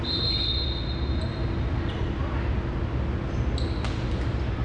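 A referee's whistle blows once, a steady shrill note a bit over a second long, over the hubbub of a gym. About four seconds in comes a short high squeak and a sharp smack, like a ball being struck.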